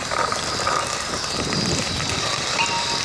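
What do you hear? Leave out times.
Chopped vegetables (onion, tomato, carrots, peas and green chillies) sizzling as they fry in oil in a stainless-steel pot on a gas burner, stirred with a wooden spatula. A few knocks against the pot leave it ringing briefly.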